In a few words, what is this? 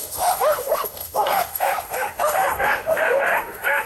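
dog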